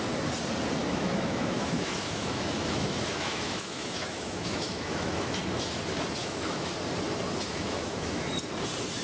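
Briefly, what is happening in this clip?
Machinery of an automatic bag-packing line running: conveyors and palletizing equipment making a steady, even industrial noise with no clear rhythm.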